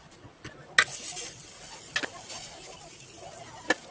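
Cookware being handled: four sharp knocks and clicks, the loudest about a second in and followed by a brief hiss, with a softer one near the end.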